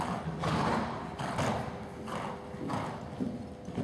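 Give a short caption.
Hoofbeats of a warmblood horse cantering on a sand arena surface.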